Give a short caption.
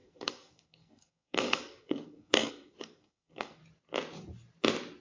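Dry bread croutons crunched between the teeth while being chewed.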